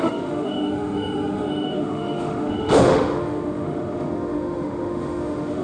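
Metro train standing at the platform with a steady hum and a faint high tone; about three seconds in, a single short loud rush and thud, typical of the train's sliding doors shutting.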